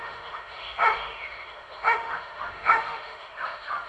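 A dog barking repeatedly, roughly one bark a second, with a couple of weaker barks between the louder ones near the end.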